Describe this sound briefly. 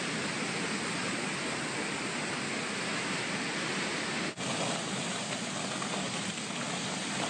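Floodwater pouring over the fish-belly flap gates of a concrete dam and falling into the churning river below.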